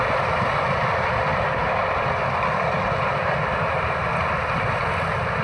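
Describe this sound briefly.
Claas combine harvester running steadily as it harvests maize with its corn header, a continuous mechanical drone.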